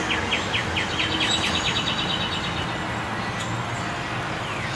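A small bird singing a fast trill of short descending chirps, several a second. The chirps quicken and rise slightly in pitch about one and a half seconds in, then fade out, over steady outdoor background noise.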